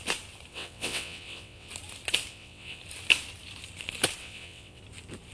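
Footsteps walking through dry brush, each step a crackling crunch with rustling in between, about one step a second. The steps get quieter in the last second or so.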